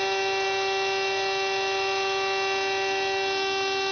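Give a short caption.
Electric carpet shearing machine with its dust-extraction vacuum hose attached, running steadily as it trims the pile of a tufted rug: a constant high whine with many overtones.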